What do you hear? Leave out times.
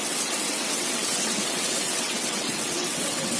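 Chopped onions hitting hot oil in a clay pot and sizzling, loudest as they go in.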